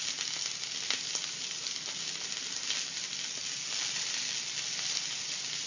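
Venison strip steak searing in an oiled cast iron skillet: a steady sizzle with a few small pops scattered through it.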